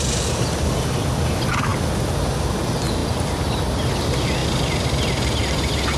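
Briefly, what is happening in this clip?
A horse making four short noisy sounds, the third the longest and loudest, over a faint steady outdoor hiss.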